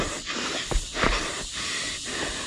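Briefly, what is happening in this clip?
Heavy panting breaths from hard exertion, with repeated short scuffs and scrapes of shoes on steep bare rock.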